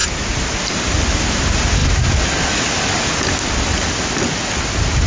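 Wind buffeting the microphone: a steady rushing noise with an uneven low rumble. A few faint light clinks of spoons against dishes sound through it.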